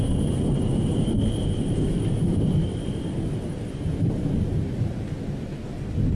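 Low rolling rumble of thunder, uneven and slowly growing quieter. A faint high steady tone fades out about two and a half seconds in.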